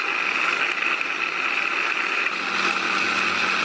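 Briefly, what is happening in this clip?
Mitochiba CH100 electric food chopper running, its blade chopping fresh chilies and vegetables into a paste.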